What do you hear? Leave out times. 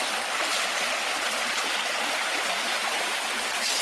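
Shallow creek running over stones, a steady rushing hiss.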